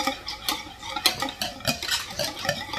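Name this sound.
whisk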